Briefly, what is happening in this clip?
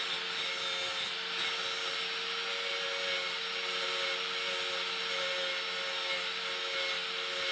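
Electric angle grinder running continuously with a high, steady motor whine while its disc grinds a flat piece of wood.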